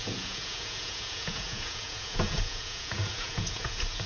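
Salmon patties frying in oil in a cast-iron skillet, a steady sizzling hiss, with a few light knocks from a spatula working in the pan in the second half.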